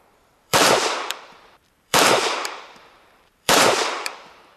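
Three shots from a Sig Sauer P320 pistol, about a second and a half apart, each followed by a fading echo.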